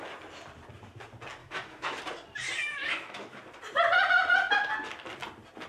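A puppy whining during play: a short cry about two and a half seconds in and a longer, louder one about three and a half seconds in, among quick soft scuffling sounds.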